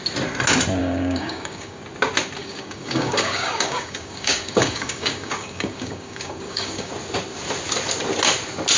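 Plastic and sheet-metal parts of a dismantled Tally T5040 passbook printer being handled and pulled apart: irregular sharp clicks, knocks and rattles.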